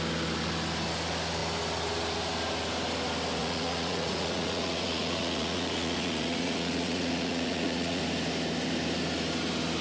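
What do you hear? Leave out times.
Cessna 152's four-cylinder Lycoming O-235 engine and propeller running steadily in flight, heard from inside the cabin, with a constant rush of air noise over the engine's hum.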